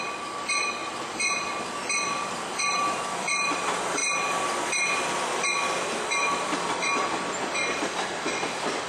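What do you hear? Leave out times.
Amtrak Pacific Surfliner train rolling into the station.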